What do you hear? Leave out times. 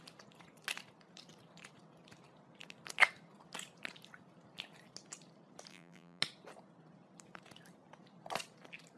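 Hands rubbing body lotion into skin: an irregular string of short clicks and smacks.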